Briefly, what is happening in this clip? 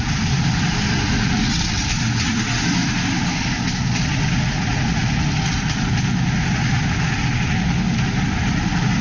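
Bamboo train (norry) under way on the rails, its small petrol engine running steadily: a loud, constant drone with an even rushing noise over it.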